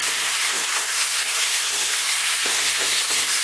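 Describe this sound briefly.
Bone-in lamb pieces frying in hot sunflower oil with whole spices, a steady sizzle as the meat sears.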